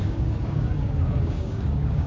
Soundscapes > Other
Wildcards Drag Race 2025
Audix, Drag, Measurement, Microphone, Race, TM1, Wildcards